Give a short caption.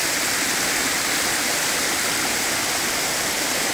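Shallow woodland stream cascading down a series of mossy rock steps: a steady rush of running water.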